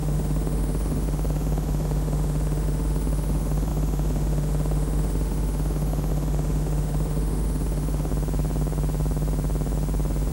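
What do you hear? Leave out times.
Steady low electrical hum with a faint hiss, unchanging throughout; no other sound.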